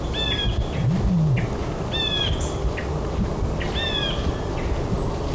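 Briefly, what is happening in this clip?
A bird calling repeatedly in quiet woods.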